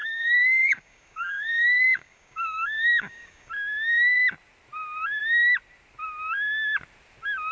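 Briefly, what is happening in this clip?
A juvenile eagle's begging calls.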